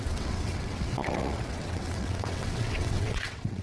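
Small fireworks or firecrackers going off outdoors: a few sharp, irregularly spaced pops over a steady low rumble, the first about a second in.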